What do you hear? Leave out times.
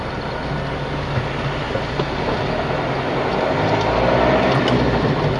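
Car driving, heard from inside the cabin.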